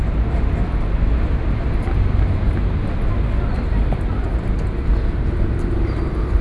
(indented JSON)
{
  "title": "JiangNing Park, Taipei City - Morning in the park",
  "date": "2014-02-27 07:31:00",
  "description": "Morning in the park, Traffic Sound, Environmental sounds, Birdsong\nBinaural recordings",
  "latitude": "25.06",
  "longitude": "121.54",
  "timezone": "Asia/Taipei"
}